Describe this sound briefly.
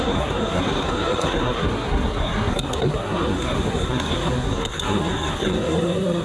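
Wind buffeting the microphone of a mountain bike tandem's mounted camera, over the steady rolling noise of the bike on pavement, with a few sharp clicks.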